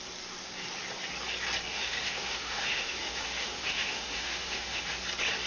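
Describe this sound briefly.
Hot grease sizzling and crackling in a skillet as flour and onions are stirred in with a fork, the roux browning for a gravy. The sizzle grows slowly louder.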